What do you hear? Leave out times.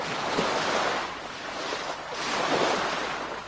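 Surf washing onto a sandy beach.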